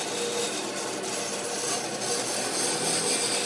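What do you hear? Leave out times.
A power tool working on wood, running steadily with a continuous abrasive noise.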